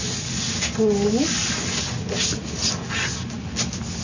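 Hands rubbing and smoothing a sheet of cardstock onto a Cricut cutting mat: a hissy, sliding rub for about two seconds, then a few short paper rustles.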